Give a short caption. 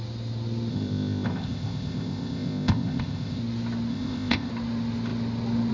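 A steady machine hum, with scattered sharp metallic clinks as drum brake shoes and their springs are handled on the backing plate.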